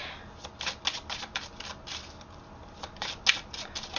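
A deck of oracle cards being shuffled by hand: a run of quick, irregular card flicks and slaps, thinning out briefly near the middle before picking up again.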